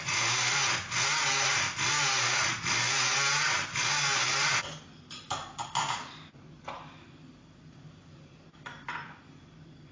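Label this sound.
milk frother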